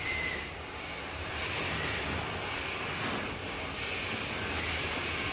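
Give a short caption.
Shaft-mucking machinery running at the shaft bottom.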